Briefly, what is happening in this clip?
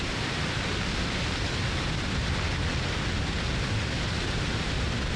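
Tall single-drop waterfall falling down a cliff face, a steady, even rush of water.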